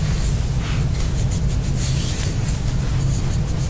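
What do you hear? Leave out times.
Hands rubbing and scratching through oiled hair on the scalp and neck: soft, scratchy strokes in quick clusters, over a low steady hum.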